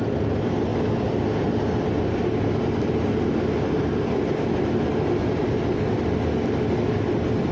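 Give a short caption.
Steady running noise heard inside a city transit bus on the move: engine drone and road rumble at a constant level, with a faint steady hum.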